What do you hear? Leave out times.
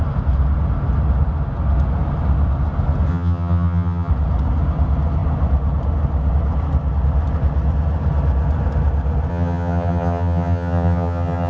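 A string of open-top hopper cars rolling slowly past, a steady low rumble of steel wheels on rail with faint steady squealing tones above it.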